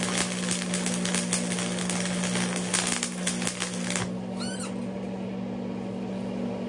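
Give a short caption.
Wire-feed (MIG) welding arc crackling and sizzling steadily as a bead is laid on steel, over a steady low hum.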